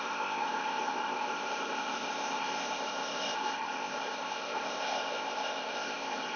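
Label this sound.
wood lathe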